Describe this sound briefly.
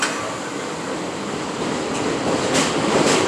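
New York City subway R62A train on the 6 line pulling out of the station.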